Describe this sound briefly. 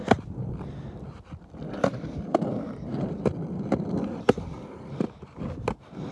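Skateboard wheels rolling on a concrete sidewalk: a steady rumble with frequent sharp clacks as they cross the joints between slabs.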